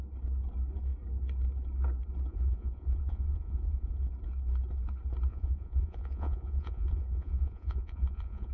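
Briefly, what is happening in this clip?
Wind buffeting the microphone of a camera riding on a mountain bike, a loud, deep, fluttering rumble. Scattered clicks and rattles come from the bike running over the rough dirt track.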